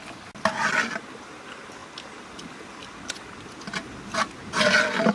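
Coconut-shell scoop scraping cooked rice out of a pot, two main scrapes about half a second in and about four and a half seconds in, with a few light knocks between.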